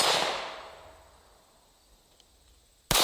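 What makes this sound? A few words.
pistol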